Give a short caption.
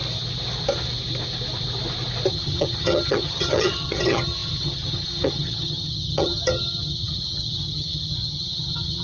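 Metal spoon stirring and scraping in an aluminium pot of sardines in sauce.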